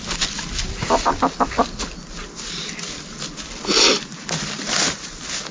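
A chicken clucking: a quick run of about six short clucks about a second in, then a louder, harsher sound about four seconds in.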